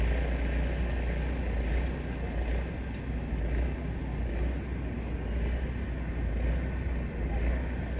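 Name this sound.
traffic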